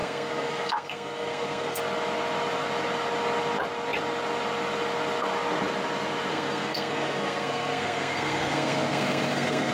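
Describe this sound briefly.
Steady mechanical hum of a running kitchen appliance.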